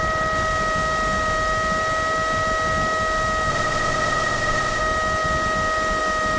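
Steady drone of a Piper Cherokee 235's Lycoming six-cylinder engine and propeller heard inside the cockpit in cruise climb, with a constant high whine of several even tones over it.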